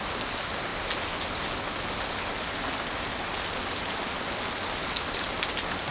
Soundscapes > Other
RAIN Summer Rain.City Yard.Entrance Canopy.Eaves Leaking.Drops On Plants And Asphalt 3 EM
A sound recording made during heavy rain in the courtyard of a multi-storey apartment building in an old residential area. Recorded under the canopy of the entrance. Water pours from the eaves of the roof and falls onto the blind area and lawn. The courtyard is located between two apartment buildings, so you can hear the corresponding reverberation. I hope you enjoy it. Recorded June 13 , 2025 on Tascam DR-05x, with post processing. Location: Ekaterinburg City (Russia). I ask you, if possible, to help this wonderful site stay afloat and develop further. Enjoy it! I hope that my sounds and phonograms will be useful in your creativity. Note: audio quality is always better when downloaded.
town, rainfall, sound, shower, drops, heavy, field-recording, downpour, yard, white-noise, noise, ambience, environment, ambient, weather, courtyard, city, thunderstorm, raining, dripping, meditation, atmosphere, rain, background